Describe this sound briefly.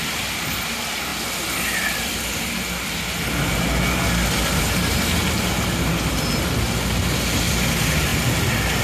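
Traffic on a rain-soaked city street: vehicles passing with tyre hiss on wet pavement and engine rumble.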